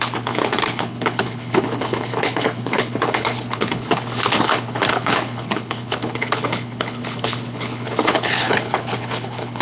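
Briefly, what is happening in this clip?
A sheet of origami paper rustling and crinkling in frequent short rustles as it is folded and creased by hand.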